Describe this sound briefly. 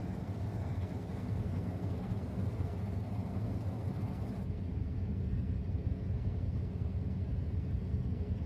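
Combine harvester running steadily under load while cutting and threshing triticale.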